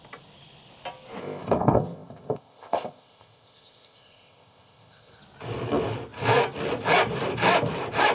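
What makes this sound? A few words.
handsaw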